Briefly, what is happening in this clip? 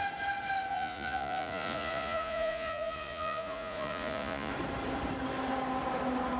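A long freight train of tank cars rolling past, its wheels clattering steadily over the rail joints.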